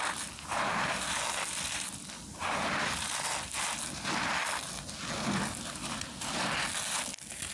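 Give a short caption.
Hands digging into and squeezing dry crushed concrete rubble and dust, which gives a continuous, irregular gritty crunching and crumbling as the pieces break and grind against each other.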